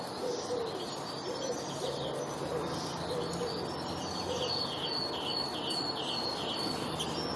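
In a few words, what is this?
bird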